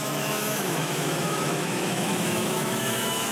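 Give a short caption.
Several racing kart engines running together, their pitch rising and falling as the karts brake and accelerate through the corners.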